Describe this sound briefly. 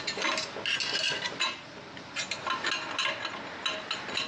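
Irregular metallic clinks and scrapes as the steel and friction plates of a 42RLE automatic transmission's clutch pack are worked loose by hand inside the aluminium case.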